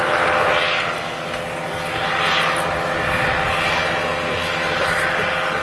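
Paramotor engine and propeller droning steadily, the sound swelling and easing every second or two.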